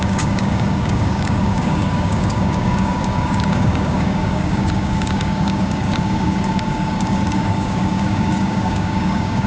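Steady cabin noise inside a Boeing 757-200 taxiing after landing: the engines run at low taxi power under a constant low hum. A steady whine sits on top of it and drops a little in pitch about three and a half seconds in, with scattered faint clicks and rattles.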